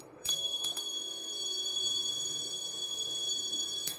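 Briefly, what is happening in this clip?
Piezo buzzer of an Arduino flame-sensor fire alarm sounding a single high tone.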